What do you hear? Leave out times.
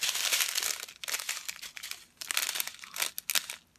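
Crinkling of a strip of small sealed plastic bags filled with diamond painting drills as it is handled and unfolded. The crinkling comes in several bursts with short pauses.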